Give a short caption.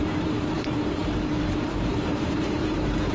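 Steady city street noise: a low traffic rumble under an even hiss.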